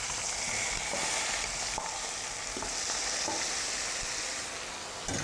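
Steamed jackfruit pieces going into hot mustard oil in a kadhai. The oil bursts into a steady sizzle just after the start, with a few clinks of a steel spoon against the bowl and pan.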